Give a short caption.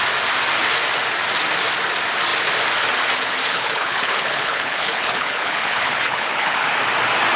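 HO scale model train running on the layout: a steady hiss of the cars' wheels rolling on the track and the locomotive's motor.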